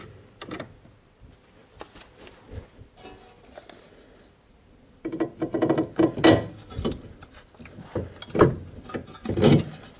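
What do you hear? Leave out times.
Metal clinking and knocking of car suspension parts and hand tools being handled while fitting a front hub and ball joint.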